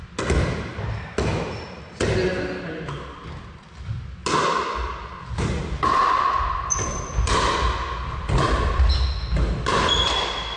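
Pickleball rally: paddles striking the hollow plastic ball and the ball bouncing on the wooden floor, about ten sharp pocks at roughly one a second, each echoing in the large hall.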